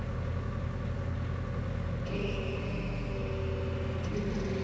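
Bobcat E42 mini excavator's diesel engine running steadily, just after start-up. A higher whine joins in about two seconds in and drops away near the end.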